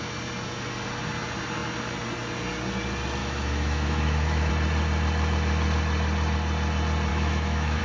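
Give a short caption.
A few faint clicks and knocks.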